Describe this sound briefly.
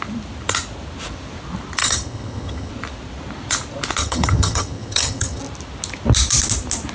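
Hard plastic clicking and tapping from a 2002 Mattel Skeletor action figure as it is handled and posed, its arm and axe moved about: scattered sharp clicks that come faster later on.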